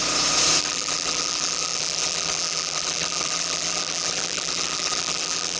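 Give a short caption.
Pressure washer running while a 20-inch stainless steel surface cleaner with a front nozzle broom sprays hot water onto concrete: a steady hiss of water jets over an engine hum with a constant whine.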